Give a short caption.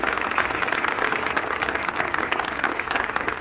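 Audience applauding.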